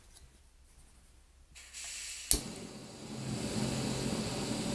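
Jetboil Zip camping stove being lit: gas starts hissing from the burner about two seconds in, a sharp pop as it ignites half a second later, then the lit burner runs with a steady hiss.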